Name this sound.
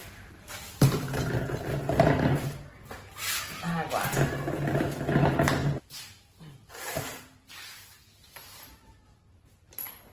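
impact wrench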